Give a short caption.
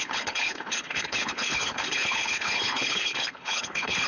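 Pears being crunched up in the grinder of a hand-cranked cider press patented in 1921, with the clatter of its cast-iron cutters and gears.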